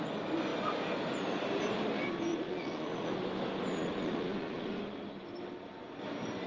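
Small electric motors of a radio-controlled model timber truck whining, gliding up and down in pitch, over a steady rushing background.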